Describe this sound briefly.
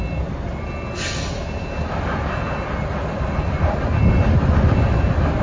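Heavy diesel truck reversing a trailer up a wet slope: the engine runs steadily.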